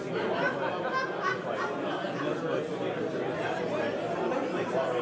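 Many people chatting at once, overlapping conversations with no single voice standing out.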